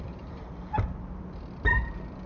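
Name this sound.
buzzer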